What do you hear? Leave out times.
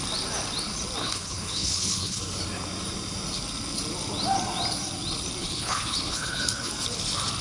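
Outdoor ambience.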